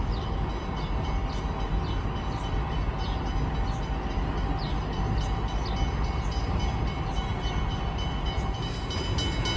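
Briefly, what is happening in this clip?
Diesel train at a station.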